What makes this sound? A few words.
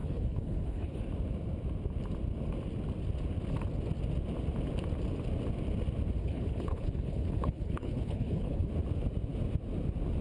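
mountain bike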